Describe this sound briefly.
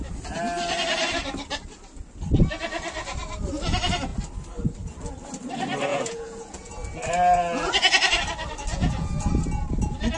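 Goats bleating, about seven wavering calls one after another.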